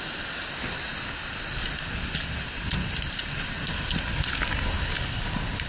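Wind buffeting the microphone over low surf noise, with a scatter of sharp clicks and taps from about one and a half seconds in.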